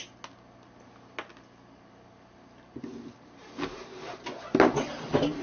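Side cutters snipping through a jewelry wire link: one sharp click just after the start, then two smaller clicks. About halfway through, metal chain links and tools clatter and clink as they are handled and set down on the table, getting louder toward the end.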